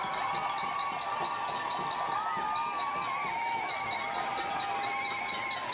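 Large crowd applauding and cheering, with several long held cheers sounding over steady clapping.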